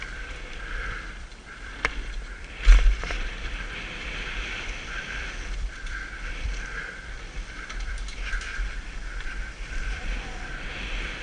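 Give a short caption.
Mountain bike descending a dirt trail at speed, heard from a helmet-mounted camera: wind buffeting the microphone over a steady rattle and rumble of tyres and frame.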